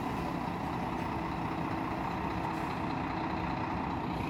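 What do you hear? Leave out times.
Tour bus engine running close by with a steady low hum as the bus moves into a parking spot.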